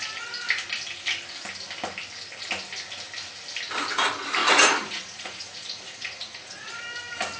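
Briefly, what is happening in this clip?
Whole spices and red chilli crackling and sizzling in hot oil in an aluminium kadhai: the tempering (tadka) stage of cooking.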